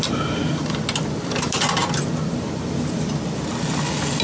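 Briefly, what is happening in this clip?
Scattered light metallic clicks and taps of an Oliver typewriter's steel type bars knocking together as a replacement type bar is worked into its clevis.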